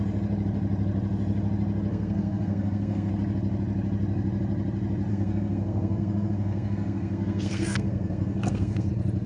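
An engine idling steadily: a low, even hum with a fast regular pulse. A short rush of noise comes about seven and a half seconds in, and a click about a second later.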